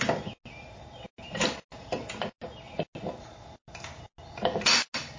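BMW F800GT clutch cover being worked loose by hand and pulled off the engine case: a series of scrapes and knocks, the loudest near the start and about four and a half seconds in.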